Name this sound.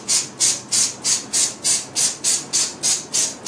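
glass cleaning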